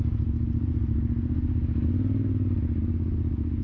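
Yamaha Ténéré 700's parallel-twin engine running steadily, with a slight rise in pitch about two seconds in.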